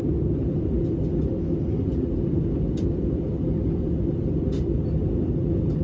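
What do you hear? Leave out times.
Jet airliner cabin noise heard from a window seat: a steady low roar of engines and rushing air, with the aircraft on descent. A few faint ticks sound now and then.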